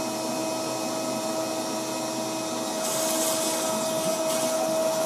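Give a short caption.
CNC router spindle running with a steady high whine while its bit carves expanded polystyrene foam.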